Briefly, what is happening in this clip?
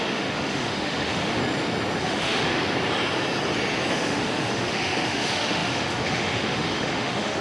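Steady din of a steel fabrication shop: continuous machinery noise with no single clear source, level and unchanging throughout.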